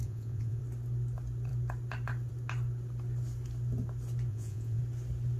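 A few light metallic clicks from a century-old Yale & Towne push-style padlock being worked by hand, bunched about two seconds in with one more near four seconds, over a steady low hum. The lock is hung up part-open, which the picker puts down to a pin stack that must have dropped in.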